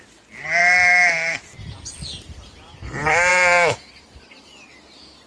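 A sheep bleating twice, each bleat about a second long; the second, about three seconds in, is a little louder.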